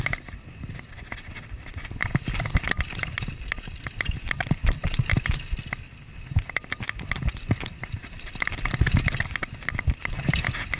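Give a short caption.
Downhill mountain bike clattering over a rough dirt trail at speed: a dense run of irregular knocks and rattles, with louder clusters as it hits bumps, over a steady rush of tyres on dirt.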